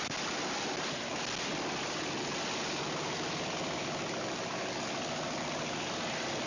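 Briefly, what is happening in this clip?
A bare engine on a workshop run stand running very loud and steady with no exhaust system, spitting flame from its open exhaust ports.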